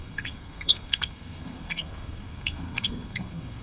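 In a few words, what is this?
parrot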